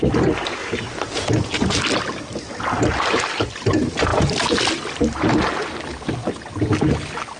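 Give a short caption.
Rowboat being rowed.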